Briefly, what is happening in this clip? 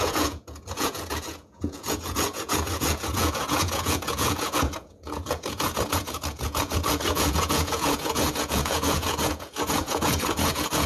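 Raw carrot being grated on a stainless steel box grater: fast, continuous rasping strokes.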